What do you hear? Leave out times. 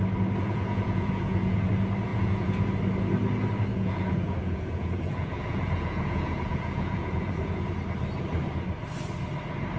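Truck's diesel engine and road rumble heard inside the cab while driving slowly over a potholed road.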